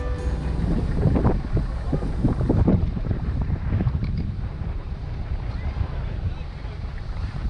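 Wind rumbling on the microphone out on open water, with a few muffled voices between about one and three seconds in.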